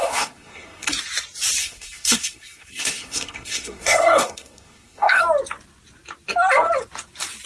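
Hungry young kitten meowing four times in short, falling calls while it eats dry kibble, with faint clicks and rustles between the calls.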